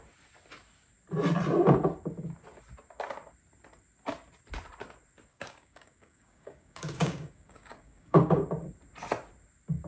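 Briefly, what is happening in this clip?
Clear plastic storage box and its lid clicking and knocking as makeup sponges are handled and packed into it and the box is set on the vanity top: a series of separate short knocks and rattles with light rustling between them.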